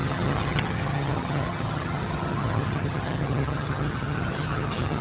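Steady city road traffic noise, vehicles passing with a continuous low hum, and a few faint clicks.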